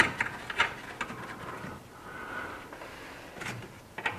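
Scattered small clicks and rustles of gloved hands threading the nuts loosely onto the studs of a new rear anti-roll bar drop link. The clicks come thicker near the start and again near the end, with a quieter spell in between.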